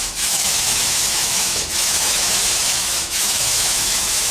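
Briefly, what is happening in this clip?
Paint roller on an extension pole rolling water-based matt emulsion onto a wall.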